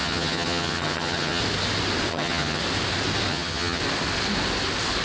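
Steady background hiss, with a few light crackles about a second and one and a half seconds in as a folded paper cup is pulled out and opened.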